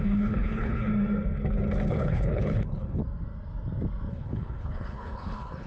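Ford Escape engine running steadily, heard loud from inside the cabin; after a sudden cut about two and a half seconds in it is heard from outside, more distant, as the SUV drives across a dirt track toward a jump, with a few light knocks.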